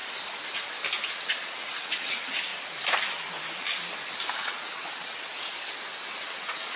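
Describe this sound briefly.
Steady high-pitched chorus of insects shrilling.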